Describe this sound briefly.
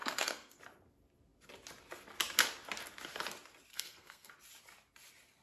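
Paper bag crinkling and rustling, with a metal measuring spoon scooping and scraping baking powder, in several short bursts.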